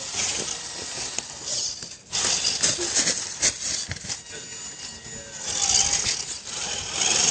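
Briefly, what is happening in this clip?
Gmade Sawback RC scale crawler crawling over roots and leaf litter: its electric motor and gears whining faintly under the rustle and crackle of dry leaves under its tyres.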